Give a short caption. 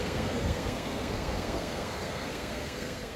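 Sea surf washing onto a sandy beach, a steady rushing wash that swells and eases, with wind buffeting the microphone.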